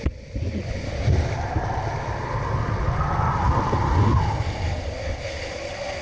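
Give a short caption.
Wind buffeting the microphone of a kite-line-mounted action camera while a kiteboarder rides, with water rushing and splashing under the board. Irregular low thumps come through the wind, and a wavering hum rises and falls over it.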